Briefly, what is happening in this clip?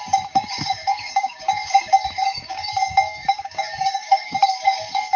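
Metal bells on the trekking horses' harness jingling continuously in quick, uneven strokes as the horses walk.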